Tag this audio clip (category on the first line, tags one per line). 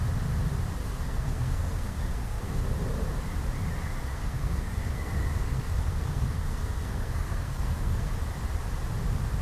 Soundscapes > Nature
phenological-recording
nature
alice-holt-forest
field-recording
raspberry-pi
soundscape
natural-soundscape
meadow